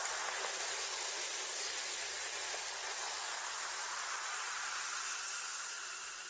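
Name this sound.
champagne fizz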